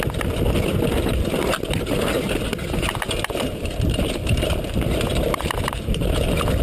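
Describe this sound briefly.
Downhill mountain bike ridden fast down a dirt forest trail, heard from an on-board camera: a constant low rumble of wind and tyres on the dirt, with rapid clattering and ticks from the chain and frame over the rough ground.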